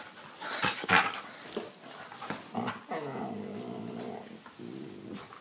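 Two dogs squabbling over a bone: scuffling with a few sharp clicks about half a second in, then a drawn-out low growl from about two and a half seconds in and a shorter growl near the end.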